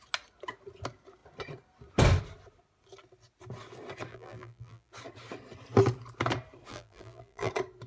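Close handling noise from a large yellow plastic lantern flashlight being fiddled with: rubbing, clicking and knocking, with a loud thump about one and a half seconds in and another about five and a half seconds in.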